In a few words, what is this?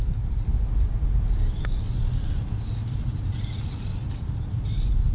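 RC car motor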